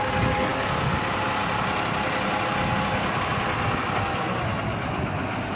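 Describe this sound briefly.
John Deere tractor's diesel engine running under load, its drone rising and falling in pitch.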